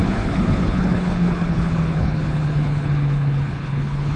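Honda CB1000R's inline-four engine running steadily at cruising speed, with wind and road rush around it. The engine note drops a little about three seconds in.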